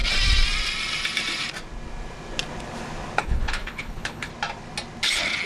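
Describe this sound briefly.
DeWalt Atomic cordless impact driver backing screws out of a microwave's sheet-metal casing. It runs in bursts.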